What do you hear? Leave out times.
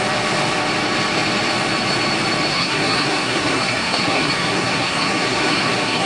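Metal lathe running steadily while a cutting tool turns down the outside of a brass bushing blank.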